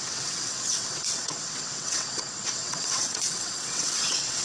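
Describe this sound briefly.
Steady high insect chorus in the trees, with a few sharp clicks and snaps.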